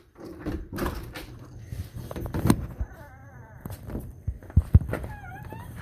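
A door knob turned and the door opened, with sharp clicks and knocks. A wavy squeak follows about halfway through, and a shorter squeak comes near the end.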